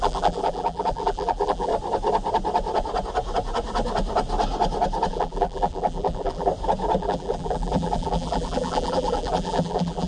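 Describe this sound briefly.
Continuous fast scraping and rubbing, a tool worked back and forth against the van's interior trim and body panel.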